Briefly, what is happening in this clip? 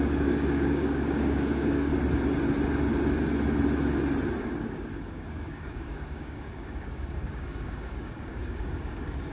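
Fire pumper's Caterpillar C12 diesel engine running steadily at raised revs to drive the pump feeding the deck gun, a heavy hum with a held tone that creeps slightly higher.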